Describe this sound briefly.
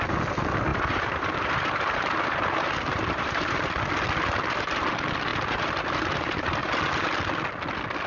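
Wind buffeting and road noise from a moving car running alongside a steam-hauled train.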